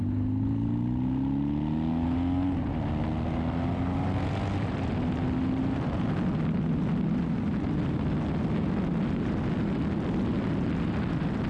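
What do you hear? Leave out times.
Two drag-racing motorcycles launch side by side and accelerate hard down the strip, their engines rising in pitch through several gear changes and fading away. After a sudden cut, a BMW R nineT's engine is heard from on the bike as it accelerates through the gears, with wind noise over it.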